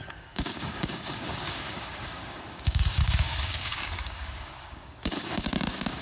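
Aerial firework shells bursting: two single bangs in the first second, then a quick rapid-fire cluster of bangs about three seconds in and another cluster near the end.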